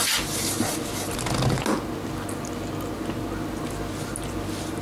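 Siamese cat rolling over and grooming itself on a terry towel: soft rustling of fur against the towel and quiet licking, with one sharp click a little under two seconds in.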